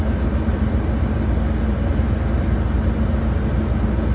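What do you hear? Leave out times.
Ship's engine running steadily: a deep, even rumble with a steady hum over it.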